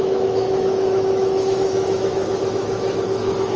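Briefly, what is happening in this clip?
Double-sided veneer glue spreader machine running.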